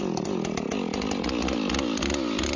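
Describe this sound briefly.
Stihl MS 461 chainsaw, a high-compression build, running steadily just after a cold start at about −25 °F.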